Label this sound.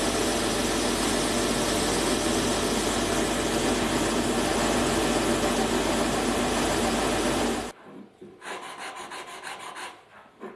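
sandpaper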